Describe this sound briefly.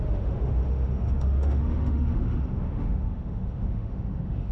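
A rail train rumbling past in street traffic.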